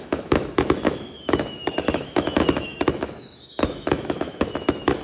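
Strings of firecrackers going off in a rapid, irregular run of sharp bangs, with a short lull about three seconds in. A thin high whine comes and goes behind the bangs.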